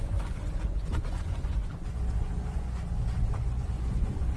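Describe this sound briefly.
Motorboat engine running under way while towing.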